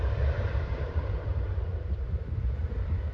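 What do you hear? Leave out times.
Embraer E170 regional jet's twin turbofan engines at takeoff thrust during the takeoff roll.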